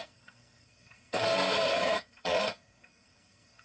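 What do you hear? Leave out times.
Farts, one after another.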